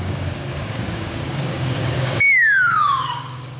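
Escort motorcycle engine growing louder as it approaches. About two-thirds of the way through, its siren gives a single falling whoop, dropping in pitch over about a second, while the engine hum carries on underneath.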